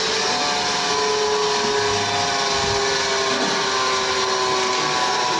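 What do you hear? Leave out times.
Crankshaft grinder running: a steady machine whine with several held tones that drift slowly in pitch.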